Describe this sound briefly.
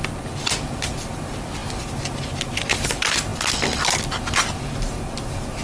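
A deck of tarot cards being shuffled by hand, in bursts of rapid flicking card clicks.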